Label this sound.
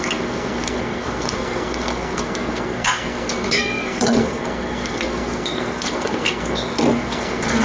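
tools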